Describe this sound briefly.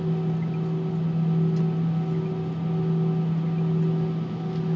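Airbus A319 cabin noise while taxiing, heard from inside: the jet engines' steady hum at low thrust, with a strong steady low tone and a fainter higher tone that pulses on and off in a regular beat.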